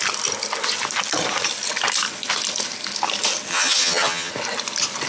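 Eating at a table: irregular small clicks and taps of chopsticks against plates and bowls, with soft chewing between them.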